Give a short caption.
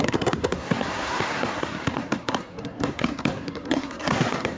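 Fireworks crackling fast and densely as comets with crackling tails rise.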